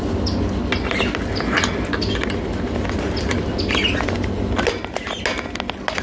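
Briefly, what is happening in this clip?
Ringneck parakeet's beak tapping and nibbling at the phone close to the microphone.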